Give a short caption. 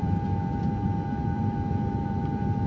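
Jet airliner in flight, heard from inside the cabin: a steady low rumble with a steady hum above it.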